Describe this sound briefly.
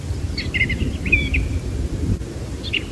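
Wild birds singing and calling, faint: a run of short chirps and whistled phrases from several birds, over a faint low background rumble.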